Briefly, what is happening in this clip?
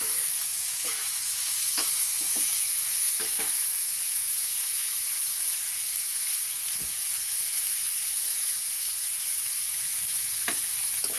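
Pork, onion and bell pepper sizzling in hot oil in a wok, stirred with a metal spatula that clicks and scrapes against the pan now and then.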